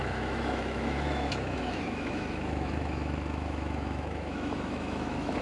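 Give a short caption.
Honda Monkey 125's single-cylinder four-stroke engine running under way down a gravel road.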